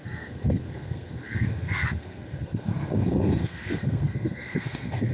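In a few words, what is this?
bird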